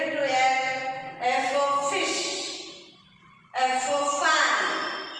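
A woman's voice talking in two phrases with a short pause about two and a half seconds in.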